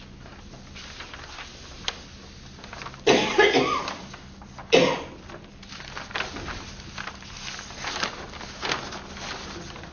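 A person coughs twice, about three and four and a half seconds in. Around the coughs is the crackly rustle of a large sheet of painting paper being lifted, rolled and handled.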